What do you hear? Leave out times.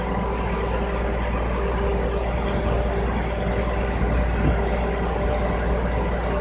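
Crawler crane's diesel engine running steadily while it holds a suspended precast concrete column, with a few light knocks.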